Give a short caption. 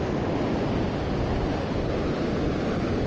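Rough sea surf breaking and washing over shore rocks in a steady rush, with wind buffeting the microphone.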